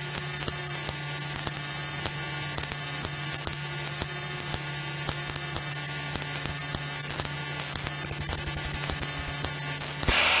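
Single-engine Piper Cherokee's piston engine and propeller droning steadily in cruise, with a steady high-pitched whine and frequent faint crackles over it. The whine and crackles cut off near the end as a voice comes in.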